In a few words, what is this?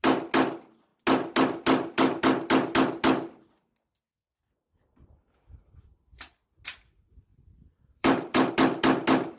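pistol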